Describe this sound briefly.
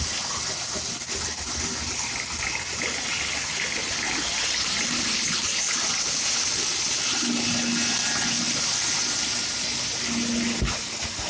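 N-gauge model train running on the layout's track.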